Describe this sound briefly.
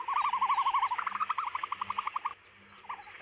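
An emu's pulsed calls.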